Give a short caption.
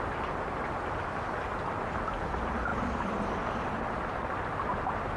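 A steady rumbling noise with no clear pitch, even in level, with a few faint small ticks scattered through it.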